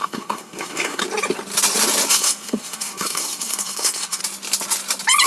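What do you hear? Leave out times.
Paper gift bags and wrapping paper rustling and crinkling in irregular rushes as a present is pulled out and unwrapped.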